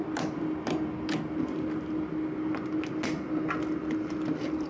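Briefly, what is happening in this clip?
Orange glue slime being poked, squeezed and stretched by hand.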